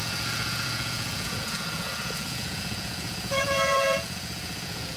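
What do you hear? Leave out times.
Light railway diesel train running with a steady low rumble.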